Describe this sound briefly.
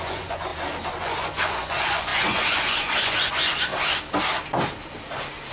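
A paintbrush scrubbing back and forth against a travel trailer's interior wall panel.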